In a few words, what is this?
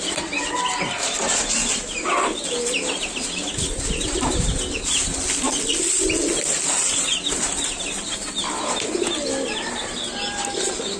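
birds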